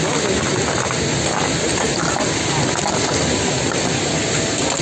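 Steady rushing outdoor noise, from wind or a glacial stream, with scattered crunches and clicks of trekkers' footsteps on rocky ground.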